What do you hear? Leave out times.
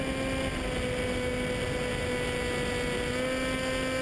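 Electric motor and propeller of a Skywalker 1880 FPV plane in flight, heard from the onboard camera: a steady whine over a rush of wind.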